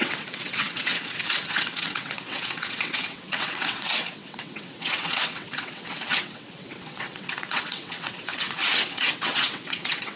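Christmas wrapping paper crinkling and tearing in irregular bursts as a small present is unwrapped by hand.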